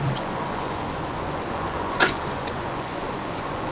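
Glass vase rim clicking once against the neck of a plastic bottle about two seconds in, over a steady hiss, while the vase drains etching liquid into the bottle.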